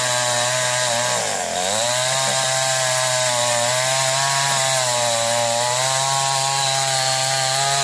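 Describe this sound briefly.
A 52cc two-stroke chainsaw with a 20-inch bar running at high revs while cutting into a thick tree trunk.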